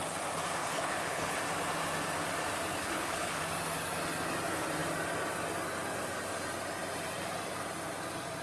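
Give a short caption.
Crown Sumo rice combine harvester running as it cuts and threshes rice, a dense, steady machine drone of engine and threshing works.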